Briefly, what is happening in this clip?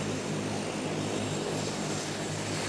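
Airplane engine droning steadily.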